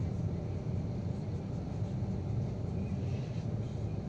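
Steady low rumble of a car in motion, heard from inside the cabin: engine and tyre-on-asphalt noise.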